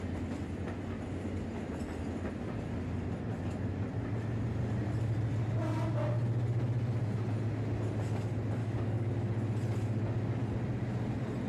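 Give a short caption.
Class 56 locomotive's Ruston Paxman 16-cylinder diesel engine running under power, a loud deep throbbing drone with a high-pitched whine.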